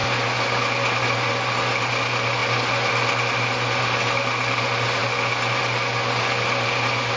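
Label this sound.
lathe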